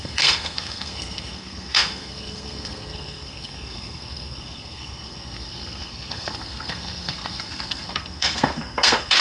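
Vinegar being poured from a bottle over seasoned pork in a bowl: mostly quiet, with a few sharp clicks and taps from the bottle, and a louder rattling knock just before the end.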